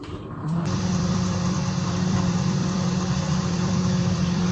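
Microwave oven switching on and running with a steady hum, heating a bowl of water and orange peels; the hum starts after a click about a second in.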